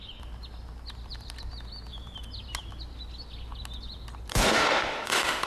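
Birds chirping faintly, then two loud gunshots about two-thirds of a second apart near the end, each trailing off.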